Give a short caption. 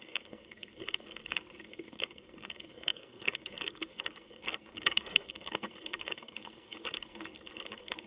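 Mountain bike rattling and clicking steadily as it rolls over a rough, leaf-covered forest trail, picked up by a camera mounted on its handlebar.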